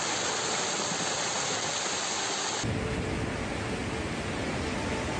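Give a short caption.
Steady rushing noise of a landslide, rock and debris pouring down a rain-soaked mountainside, recorded on a phone.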